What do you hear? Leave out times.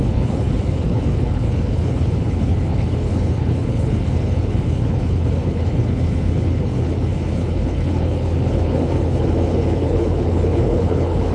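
Boeing 717-200 cabin noise during the climb after takeoff: a steady low rumble from its rear-mounted Rolls-Royce BR715 turbofan engines.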